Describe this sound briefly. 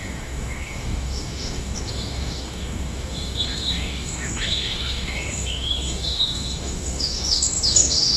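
Several songbirds singing and calling at once.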